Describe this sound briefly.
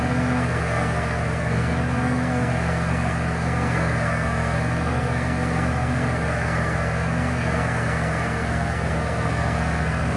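Diesel engine of a Mercedes-Benz crane truck running at a steady, constant speed to power its truck-mounted loader crane, a steady low hum with no change in pitch.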